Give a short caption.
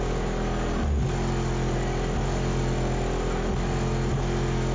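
A VAZ-2170 (Lada Priora) car audio system driven to full volume for a sound-pressure-level measurement.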